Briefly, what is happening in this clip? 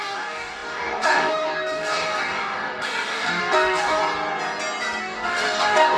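Concert of nine large church bells tuned in E-flat, rung by hand by a team of ringers in the Veronese style: a rapid, continuous succession of strokes with the tones overlapping and ringing on.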